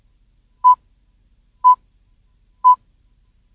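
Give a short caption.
Countdown beeps of a broadcast tape leader.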